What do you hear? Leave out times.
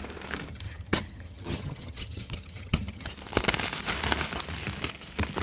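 Hands crushing and squeezing crumbled gym chalk and its loose powder: a dense, soft crunching and crackling, with a few dull thumps as the hands press down into the pile.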